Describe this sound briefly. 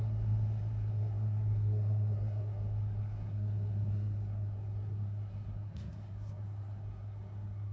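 Steady low hum of an idling engine.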